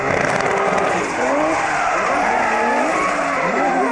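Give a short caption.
Two drift cars sliding side by side, their engines revving hard and rising and falling in pitch as the throttle is worked. Tyres squeal and scrub under wheelspin throughout.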